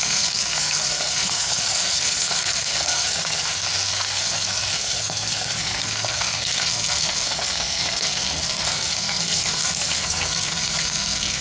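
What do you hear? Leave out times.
Whole native chicken deep-frying in a pot of oil: a steady sizzle with scattered fine crackles.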